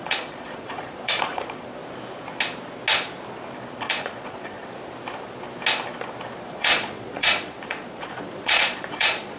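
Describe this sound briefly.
Ratchet wrench clicking in short, irregular runs of quick clicks as a spark plug is unscrewed.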